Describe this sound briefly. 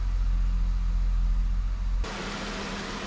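Jeep Wrangler's 3.6-litre Pentastar V6 idling steadily, warming up on fresh oil after an oil change.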